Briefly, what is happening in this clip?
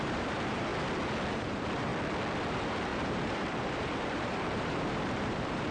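Multiplex Solius RC glider's electric motor and propeller running under power in a steep climb, heard from the onboard camera as a loud, steady, distorted rushing noise mixed with wind buffeting the microphone.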